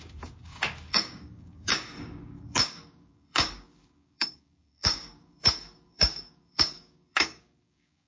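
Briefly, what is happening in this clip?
Ball peen hammer striking the rusted factory front output flange of a Jeep Wrangler JK's transfer case, knocking it loose so it can come off the shaft. Each blow is a sharp metal-on-metal strike with a short ring.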